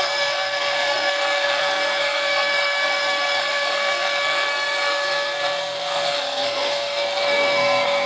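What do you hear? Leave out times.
Homebuilt CNC router carving a wooden sign: the spindle motor whines at a steady pitch while the stepper motors hum in short tones that change pitch as the axes move.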